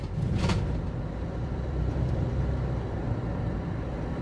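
Car cabin noise while driving: a steady low engine and road rumble heard from inside the car. There is a short burst of noise just under a second in.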